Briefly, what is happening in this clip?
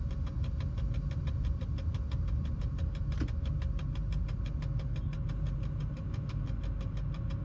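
Electric locomotive cab while shunting slowly through a rail yard.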